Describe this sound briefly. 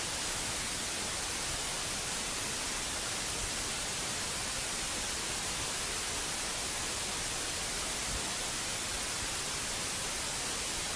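Steady hiss of an open recording microphone's noise floor, even throughout and strongest in the high frequencies, with no other distinct sound.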